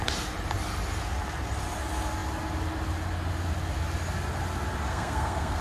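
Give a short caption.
Winter-storm wind rumbling low and steadily on the microphone.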